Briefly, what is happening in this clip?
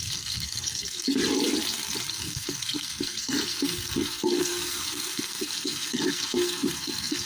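Sliced onions sizzling in hot oil in an aluminium pot, a steady high hiss.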